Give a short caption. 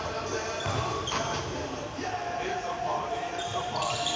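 Basketball game play in a gym: a basketball bouncing on the hardwood court as it is dribbled, amid indistinct players' voices, echoing in the large hall.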